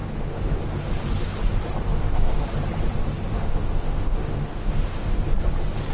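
A sailing yacht under way in calm water: a steady low drone with water rushing along the hull and wind buffeting the microphone.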